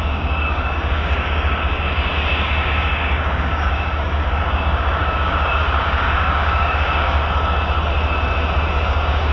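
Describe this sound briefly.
Two BNSF diesel locomotives leading an empty oil tank train down a grade, running with a low rumble and a steady high whine. The sound grows louder as the train approaches.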